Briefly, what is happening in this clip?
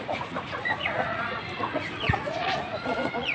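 Aseel chickens clucking over and over in short calls, with brief high chirps cutting in now and then.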